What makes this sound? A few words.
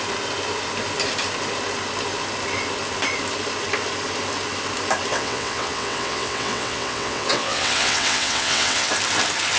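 frying food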